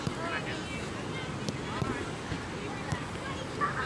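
Three sharp thuds of a soccer ball being struck during shooting practice: one just after the start, the loudest about two seconds in, and another just past three seconds. Faint voices can be heard in the background.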